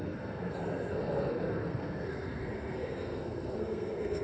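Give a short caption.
Skateboard wheels rolling and carving across a concrete bowl, a steady rumble that holds throughout, with a few sharp clacks of the board.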